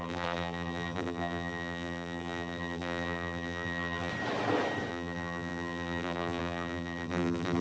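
Factory machinery running: a dense mechanical noise with a steady high whine, and five louder noisy bursts spread through it.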